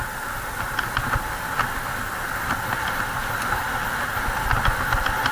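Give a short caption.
Mountain bike ridden fast over a bumpy forest dirt trail.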